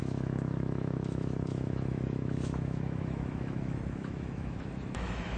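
An engine running steadily at a constant pitch, giving way about four and a half seconds in to a rougher low rumble.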